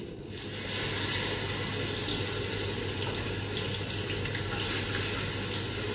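Pieces of marinated pork sizzling in hot fat in a large aluminium pot: a steady hiss that swells about half a second in as the meat goes into the fat.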